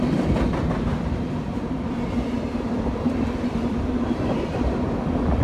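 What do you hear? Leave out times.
Freight train of covered hopper cars rolling past at close range: a continuous rumble of steel wheels on rail under a steady hum, with clusters of clicking as wheel sets pass over rail joints.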